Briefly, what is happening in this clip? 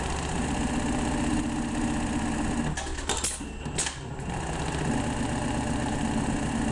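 Juki AMS-223C computer-controlled pattern sewing machine sewing a row of bartacks.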